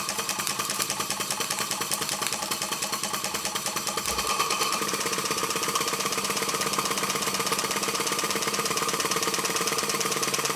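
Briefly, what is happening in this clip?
Markie Scenic live-steam model traction engine running in steam, with a fast, steady mechanical beat.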